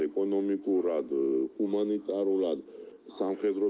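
A man talking: continuous speech.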